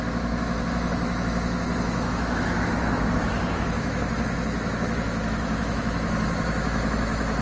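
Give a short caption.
Kubota M110 diesel tractor engine running steadily as the tractor drives.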